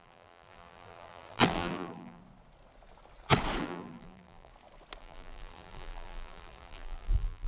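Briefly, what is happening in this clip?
Three shotgun shots.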